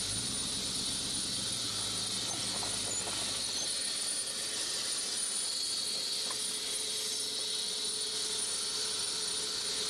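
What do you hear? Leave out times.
Medical helicopter's turbine engine running steadily.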